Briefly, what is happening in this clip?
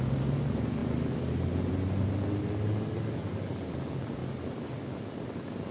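Heavy rain falling steadily, an even hiss.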